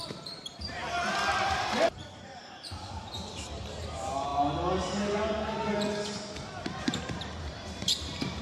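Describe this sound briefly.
Basketball game sound in a hall: the ball bouncing on the hardwood court and voices of players and spectators.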